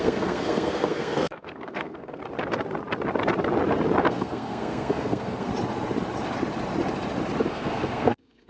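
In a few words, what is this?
boat engine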